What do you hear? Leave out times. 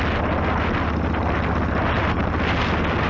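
Motorcycle riding at a steady cruise: a constant low engine drone under heavy wind rush on the camera microphone.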